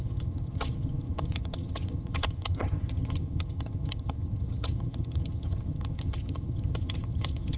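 Wood fire in a fireplace crackling: a steady low rumble of the flames with a constant scatter of small sharp crackles, and one louder pop about two and a half seconds in.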